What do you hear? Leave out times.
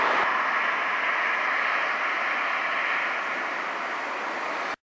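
Steady outdoor background noise, an even hiss without any distinct event.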